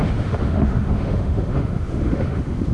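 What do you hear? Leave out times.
Wind buffeting an action camera's microphone in paraglider flight: a loud, steady low rumble that swells in gusts.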